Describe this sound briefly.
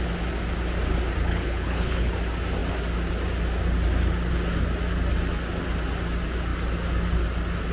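Small passenger ferry's engine running steadily under way, a low drone with water noise around the hull.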